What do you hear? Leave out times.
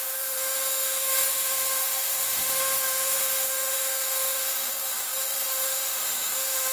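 Ryobi electric pressure washer running steadily: a constant whine at several pitches over the hiss of the water jet.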